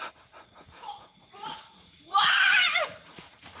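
A high, wavering vocal cry lasting under a second, starting a little past halfway, after a stretch of faint sounds.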